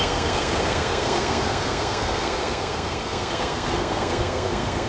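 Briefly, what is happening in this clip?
Steady rushing hiss, like wind or microphone noise.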